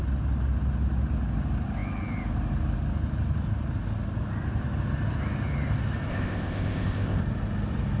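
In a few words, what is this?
jet aircraft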